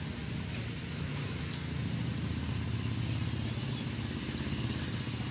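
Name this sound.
motorcycle engine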